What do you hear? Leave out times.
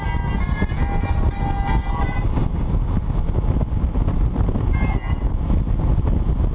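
Motorcycle riding at highway speed, heard as a steady rumble of wind buffeting the microphone with engine and road noise beneath.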